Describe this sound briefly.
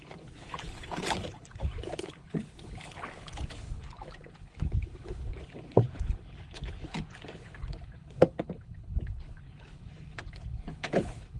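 Water lapping and sloshing against the hull of a small outrigger boat under a low wind rumble, with scattered sharp knocks and clicks from fishing gear being handled in the boat.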